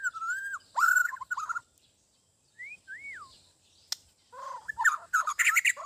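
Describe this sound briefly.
Bornean white-crowned shama singing.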